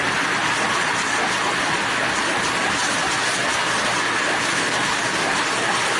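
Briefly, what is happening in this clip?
Forced-air dog dryer blowing a steady, loud rush of air through its hose.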